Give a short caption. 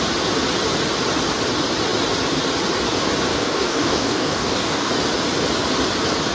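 A rake of empty sugarcane bins rolling past on a narrow-gauge cane railway, a steady rushing rumble.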